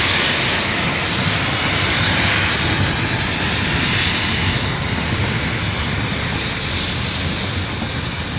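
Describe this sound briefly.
Steam locomotive and its train passing, a loud hiss of steam over a low rumble, fading steadily as it draws away.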